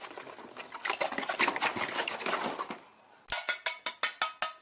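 Rustling and scratching on the crumpled fabric of a collapsible paddling pool as bulldog puppies scramble around in it, a dense run of clicks and rustles. After a short lull about three seconds in, a fast even run of short ringing clinks begins, about six a second.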